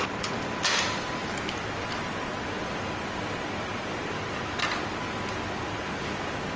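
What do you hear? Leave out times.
Electrical tape being wrapped around a wiring harness and a tape measure: a few short crackles and clicks.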